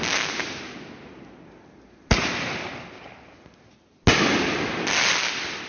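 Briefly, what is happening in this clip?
Boom Wow 'Malice' 10-shot 500-gram fireworks cake firing its crackle shells.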